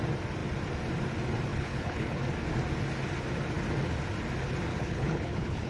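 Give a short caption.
Heavy rain pouring steadily, with a deep steady rumble beneath it.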